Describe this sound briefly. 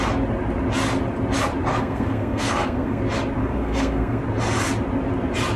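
Short puffs of breath blown through a plastic drinking straw onto wet acrylic pour paint, about nine in a row at uneven spacing, over a steady low hum.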